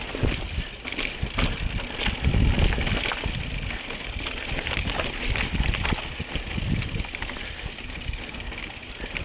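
Mountain bike rolling over a rocky dirt trail, with irregular clicks and rattles from the bike as it hits rocks and bumps. Wind buffets the microphone in low rumbles, loudest about two and a half seconds in.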